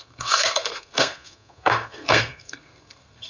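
Card stock and stamping tools handled on a craft desk: a short paper rustle, then four sharp clicks and taps, the last one with a dull knock on the tabletop.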